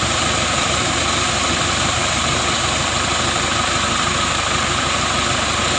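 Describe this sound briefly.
An engine idling steadily under the continuous rush and splash of a heavy jet of water from a motor pump's outlet pipe striking a tractor's tyres and bodywork.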